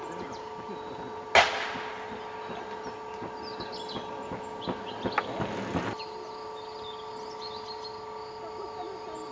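Small birds chirping, with a sudden sharp knock about a second in and a brief noisy burst around five seconds in.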